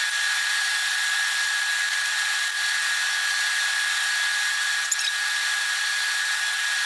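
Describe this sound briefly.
Fast-forwarded sound of meat frying in hot oil: the sizzle turned into a steady hiss with a steady high whine, ending abruptly.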